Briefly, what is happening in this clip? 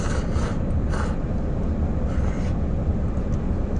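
Steady low rumble of a parked Hino truck's diesel engine idling, heard from inside the cab.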